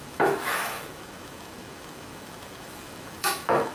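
A chef's knife knocks onto a wooden cutting board about half a second in as it finishes a cut through sponge cake, followed by a short scrape. Near the end, two quick clicks, the first with a brief metallic ring, as a stainless steel mousse ring is set on the board.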